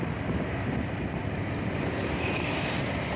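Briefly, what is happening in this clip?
Wind noise buffeting the microphone of a moving motor scooter, over the running engines of the scooter and the motorbikes riding around it.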